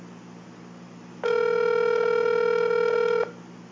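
Telephone ringback tone heard through a smartphone's speakerphone: a single steady ring lasting about two seconds, starting about one and a half seconds in, as the transferred call rings at the other end. A low steady hum runs underneath.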